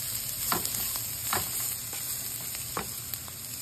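Sliced bitter gourd sizzling steadily in oil in a frying pan as it is stirred with a spatula, with three sharp knocks of the spatula against the pan.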